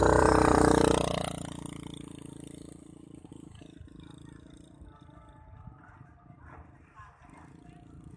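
KXD 50 cc mini dirt bike's small two-stroke engine revving as the bike pulls away, loud at first and then fading over the next few seconds as it rides off into the distance.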